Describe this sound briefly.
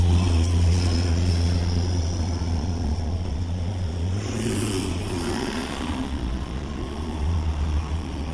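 Road traffic: heavy cargo trucks and cars passing close by, their engines rumbling low with the engine note stepping up and down.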